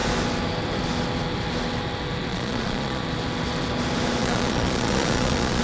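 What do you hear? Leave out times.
Brushless electric motor and pusher propeller of a Bixler 2 RC foam plane running steadily in flight, heard from the onboard camera, with airflow rushing over the microphone and a thin high whine.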